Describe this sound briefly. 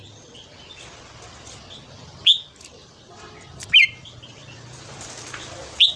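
Red-whiskered bulbul singing.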